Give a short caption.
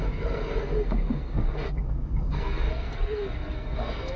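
Car interior noise while driving: a steady low engine and road rumble heard from inside the cabin.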